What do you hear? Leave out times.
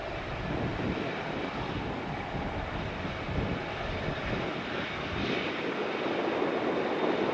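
Airbus A320 airliner's jet engines running at high power as it rolls down the runway.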